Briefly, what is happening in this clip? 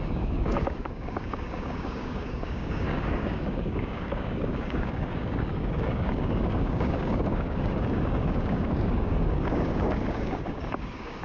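Mountain bike riding down a trail. Wind rushes over the microphone along with the rolling noise of the bike, and a few sharp knocks come from bumps.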